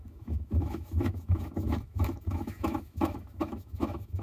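A screwdriver tightening wires into the screw terminals of a solar charge controller: a run of small, irregular clicks and knocks, about three a second.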